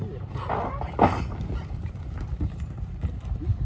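A bull coming out of the chute with a rider: a short, loud bang about a second in, then the bull's hooves thudding on the dirt arena.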